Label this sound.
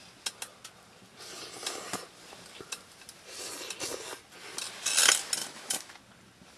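cookware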